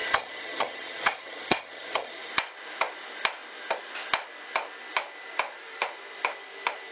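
Blacksmith's hand hammer striking hot iron on an anvil. The blows start about half a second in and keep a steady pace of a little over two a second, each one a sharp ringing strike.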